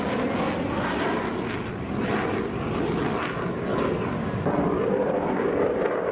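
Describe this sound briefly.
F-16 fighter jets climbing out after takeoff and passing overhead one after another: a loud, continuous jet roar whose hiss swells and sweeps in pitch as each aircraft goes by.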